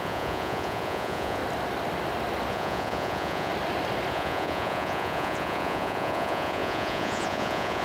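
Steady outdoor background noise, an even rushing hiss with no distinct events, and a faint high chirp near the end.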